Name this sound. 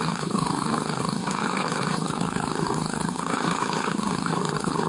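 cat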